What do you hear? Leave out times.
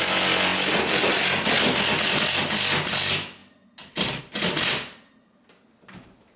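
Cordless impact driver hammering a lag bolt with a washer through a TV wall bracket into a wooden stud.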